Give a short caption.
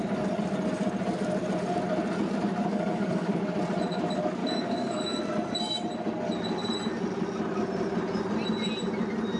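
Small diesel shunting locomotive's engine running with a steady note as it hauls a rake of passenger coaches slowly past, the coaches rolling along the track.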